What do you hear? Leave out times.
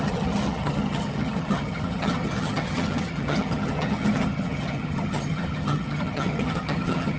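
British Rail Class 33 diesel locomotive and its train approaching and passing.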